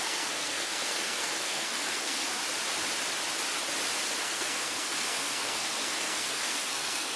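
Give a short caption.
Small waterfall pouring down a rock face into a shallow rocky pool: a steady rushing hiss of falling water.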